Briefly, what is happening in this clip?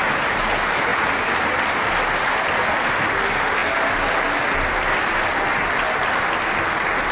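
Theatre audience applauding: dense, even clapping that holds steady throughout.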